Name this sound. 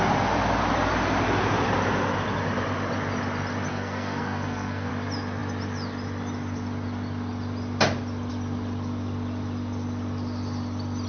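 car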